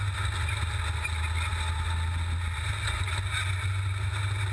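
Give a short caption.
V8 engine of a dune buggy running under steady throttle, a loud constant low drone whose pitch barely changes.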